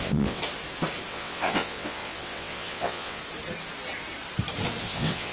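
Scattered light knocks and clinks of tableware being handled on a table, with a louder low thump just under half a second in and a short cluster of clatter around four and a half seconds in.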